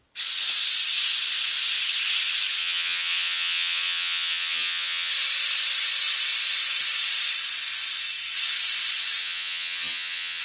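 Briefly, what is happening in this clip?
Air suspension of a lowered Mazda RX-8 letting its air out.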